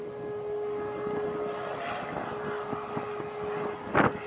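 A steady hum with noise under it, and a loud thump about four seconds in.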